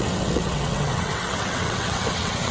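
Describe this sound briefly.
Lifted VW Golf Mk4 estate driving through mud and puddles, its engine note rising and falling, over a steady splashing hiss of tyres and spray in the mud.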